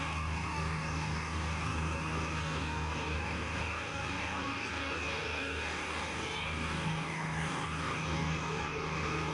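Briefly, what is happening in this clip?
Fiat 480 tractor's three-cylinder diesel engine running steadily while hitched to a trolley heavily loaded with sugarcane.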